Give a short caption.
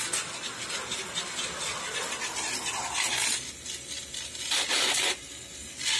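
Battery-powered toy trains running on plastic track: a steady high whir and rattle of the motors and wheels with scattered light clicks. Several sharp plastic clacks stand out.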